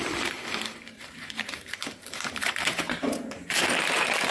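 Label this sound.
plastic bag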